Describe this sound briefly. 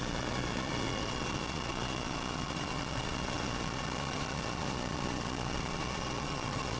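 Helicopter in flight: a steady low drone with a constant high whine above it.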